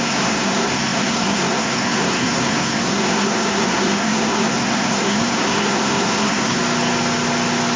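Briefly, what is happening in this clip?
A 15-inch metal lathe running steadily with a constant hum from its motor and gearing, while a round carbide insert in a boring-head radius cutter turns a ball end on a spinning metal bar.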